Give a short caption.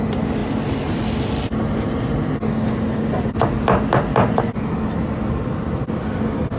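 Knife chopping grilled onions on a cutting board.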